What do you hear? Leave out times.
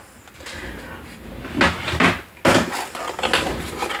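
Irregular clicks, taps and light knocks of craft supplies being handled on a work surface.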